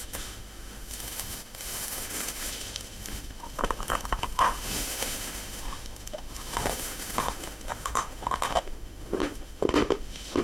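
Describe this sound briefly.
A lump of natural Valuyki chalk being bitten and chewed.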